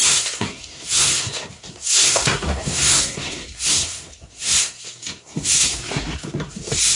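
Straw broom swept across a bare floor in repeated strokes, a brushing hiss about once a second.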